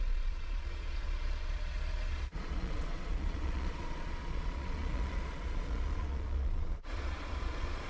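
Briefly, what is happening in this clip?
Wind and road noise inside a moving van or truck cab with the window open: a loud, deep, steady rumble of engine and tyres under a rushing hiss, changing abruptly several times where the clips are cut.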